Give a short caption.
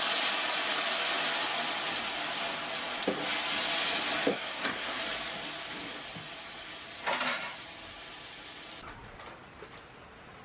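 Metal ladle knocking and scraping against an aluminium kadhai as paneer curry is stirred.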